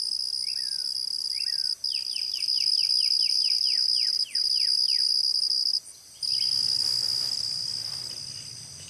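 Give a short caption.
Dawn chorus in woodland.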